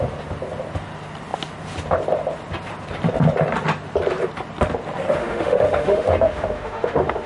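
Pembroke Welsh corgi mouthing and nosing a hard plastic toy across a wooden floor: irregular knocks and clacks as the toy is bitten, dropped and pushed, with the dog's snuffling.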